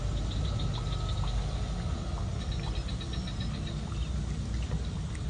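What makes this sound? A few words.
animal calls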